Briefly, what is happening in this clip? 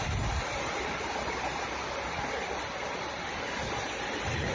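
Steady rush of the American River running high and fast with snowmelt floodwater.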